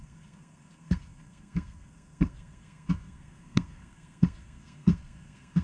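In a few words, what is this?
sledgehammer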